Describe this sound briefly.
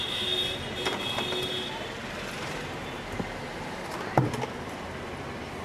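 Steady background hum of street traffic, with a few knocks and rustles from the handheld phone being moved about.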